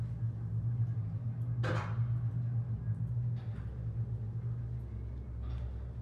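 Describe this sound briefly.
Panoramic glass lift cabin running up its shaft: a steady low hum, with a few short knocks or clunks.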